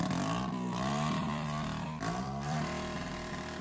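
Hero single-cylinder motorcycle engine revved up and down a few times through a freshly fitted homemade aftermarket silencer in place of the stock one, giving a loud exhaust note.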